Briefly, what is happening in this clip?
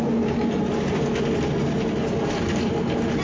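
Ikarus 260.50 city bus's diesel engine and drivetrain running steadily as the bus drives along at an even pace, heard from inside the passenger cabin with road noise.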